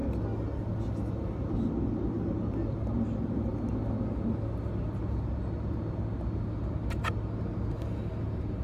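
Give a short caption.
Steady low drone inside the cabin of an Airbus A330-223 on the ground, from its Pratt & Whitney PW4000 engines at idle.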